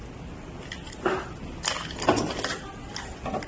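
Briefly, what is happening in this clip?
Irregular short clicks, taps and rustles of hands handling a scooter's handlebar switch housing, its rubber cover and wiring.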